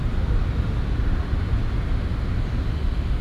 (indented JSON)
{
  "title": "錦安公園, Lishui St., Da’an Dist., Taipei City - in the Park",
  "date": "2015-07-21 09:08:00",
  "description": "in the Park, Bird calls, traffic sound, Distance came the sound of construction",
  "latitude": "25.03",
  "longitude": "121.53",
  "altitude": "16",
  "timezone": "Asia/Taipei"
}